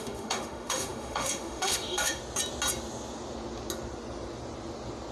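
Cumin seeds frying in hot oil in a steel kadai. A quick run of sharp pops and crackles for about the first three seconds settles into a steady sizzle as the seeds froth.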